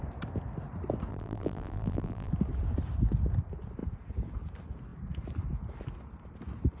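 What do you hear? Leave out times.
Hoofbeats of a pony cantering on a soft dirt arena.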